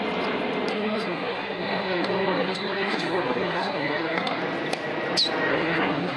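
Tennis ball struck by rackets and bouncing on a hard court during a rally: sharp pops, the loudest about five and a half seconds in with a short ring of the strings. They sit over a loud, steady background hum.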